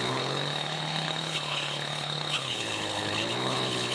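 Two-stroke brush cutter with a 9-inch carbide-tipped chainsaw-tooth blade, run up to high revs while cutting saplings near the ground. The engine pitch dips briefly a little past halfway, then climbs again, over a steady high whine.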